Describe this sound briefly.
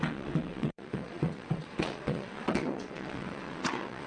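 Irregular knocks and clatter of handwork, with a steady background hubbub.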